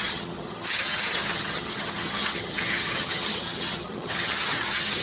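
Plastic bag crinkling and rustling in several stretches of a second or so as it is lifted and folded over, pressing a masa turnover closed around its filling.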